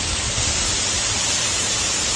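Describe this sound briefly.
Large waterfall: falling water and spray making a steady, even rush of noise.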